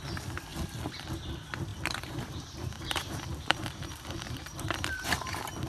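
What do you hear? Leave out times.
Birds chirping.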